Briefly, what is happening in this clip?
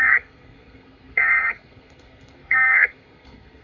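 Sage EAS ENDEC sending a Required Weekly Test.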